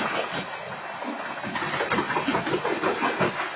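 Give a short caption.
Freight train's coal hopper cars rolling past, their steel wheels rumbling on the rails with a dense, uneven clatter of knocks.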